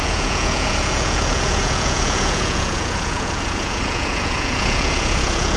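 Tractor diesel engine running steadily close by while its front loader lifts a round hay bale, with a heavy low rumble.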